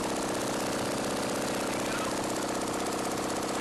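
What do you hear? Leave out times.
Fiat engine running steadily and loudly, with a fast, even beat, its output shaft spinning under power.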